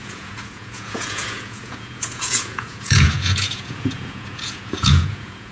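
Small hand tools being handled during wire work: scattered light clicks, and two sharper clicks with a low thud, about two and a half seconds in and again about two seconds later.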